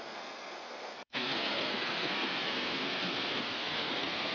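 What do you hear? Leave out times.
Steady rush of a canyon waterfall.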